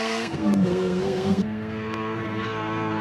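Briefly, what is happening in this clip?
Rally car engine revving hard, its pitch dropping and climbing again several times as the driver shifts gear and lifts off through the stage.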